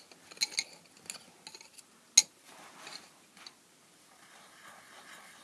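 Small plastic clicks and clinks as coloured pens are handled, with one sharp click about two seconds in, then a pen tip scratching rapidly back and forth on card as it colours in.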